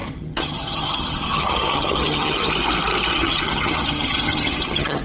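LG French door refrigerator's door dispenser running a stream of water into a glass holding ice. The stream starts just under half a second in, after a short click, and cuts off sharply near the end.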